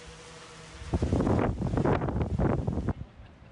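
Wind buffeting the microphone in irregular gusts through the second half, over footsteps on a concrete walkway; the sound cuts off abruptly shortly before the end.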